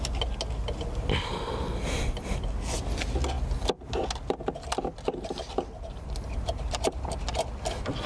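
Scattered clicks, taps and light rattles of hand tools and engine parts being handled, over a steady low rumble. The sound drops out briefly about three and a half seconds in.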